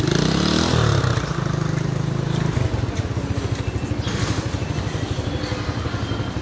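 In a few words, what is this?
motorcycle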